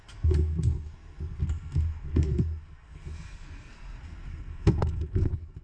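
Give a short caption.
Folded power wheelchair being lifted and loaded into the back of a minivan: uneven thumps, knocks and rattles of its frame.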